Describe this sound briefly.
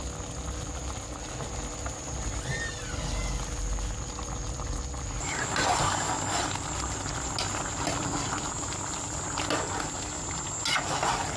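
A pot of brown stew chicken simmering, its sauce bubbling steadily.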